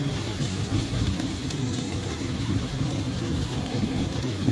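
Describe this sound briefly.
Car driving in rain, heard from inside the cabin: a steady low drone of engine and tyres under an even hiss of rain and wet road.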